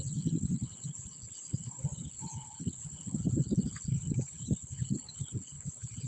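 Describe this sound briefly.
A steady high insect drone runs under irregular low rumbles and thumps, the loudest sound, with faint scattered bird chirps.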